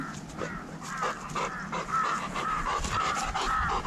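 A dog panting quickly, about three breaths a second, starting about a second in.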